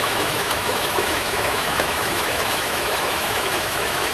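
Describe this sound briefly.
Shallow forest stream trickling over rocks: a steady babble of running water, with a few isolated sharp ticks standing out.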